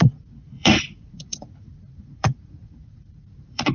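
Computer mouse clicking: five or six short, sharp clicks spaced irregularly over a few seconds, the one about a second in the loudest.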